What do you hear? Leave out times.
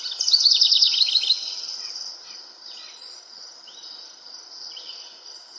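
Birdsong over a steady chirring of insects.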